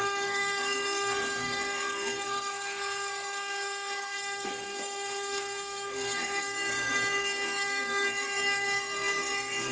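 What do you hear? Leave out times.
CNC-1218 router's spindle running steadily as its pointed engraving bit cuts stone under a water coolant stream: a constant high whine with many overtones, over the rough, uneven noise of the bit grinding the stone.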